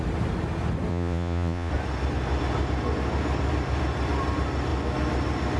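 Ferry's engine running with a steady low rumble under the rush of its churning wake.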